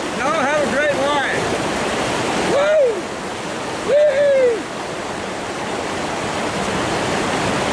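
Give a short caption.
River water rushing steadily over a small rocky cascade close to the microphone.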